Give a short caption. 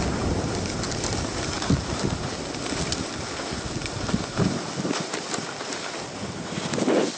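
Wind buffeting the microphone of a moving camera, with the steady hiss and scrape of snowblades and a snowboard sliding over packed snow.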